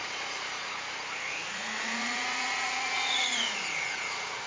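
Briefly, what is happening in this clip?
Dremel-type rotary tool grinding wood.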